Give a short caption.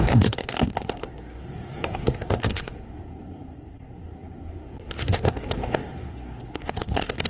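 Plastic toy truck cracking and snapping under a car tyre in four bursts of sharp cracks.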